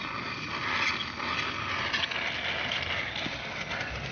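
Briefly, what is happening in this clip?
Welding on a motorcycle's exhaust mounting: a steady hissing noise.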